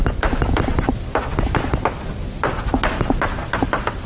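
Chalk writing on a blackboard: a quick, irregular run of sharp taps as the strokes are made.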